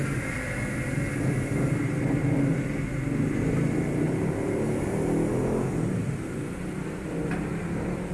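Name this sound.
vehicle engine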